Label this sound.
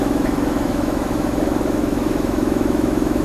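motor hum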